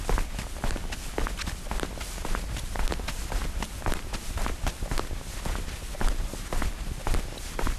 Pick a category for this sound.
Sound effects > Human sounds and actions